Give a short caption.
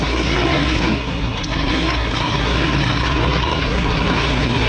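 Motorcycle engine running steadily under load, pulling up a slippery, rain-soaked dirt track.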